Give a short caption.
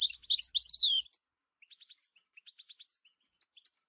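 European goldfinch singing.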